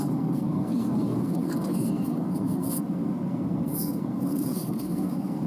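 Steady low rumble of a car driving along a highway, heard from inside the cabin.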